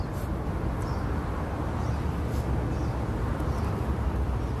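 Steady low rumble of outdoor background noise, such as wind on the microphone or distant traffic, with a few short faint ticks.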